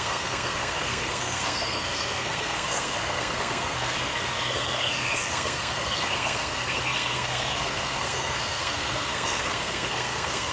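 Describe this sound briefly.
Outdoor ambience.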